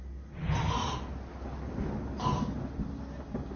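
A man gasping twice, sharp and breathy, as he is choked: a longer gasp about half a second in and a shorter one past the middle. A steady low hum runs underneath.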